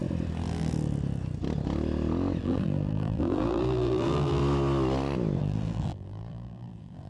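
Honda CRF 230 dirt bike's single-cylinder four-stroke engine revving up and down under throttle, with a few sharp knocks about two seconds in. A long rising rev from about three and a half seconds drops off sharply near five and a half seconds. Just after six seconds the sound changes abruptly to a quieter, lower engine running.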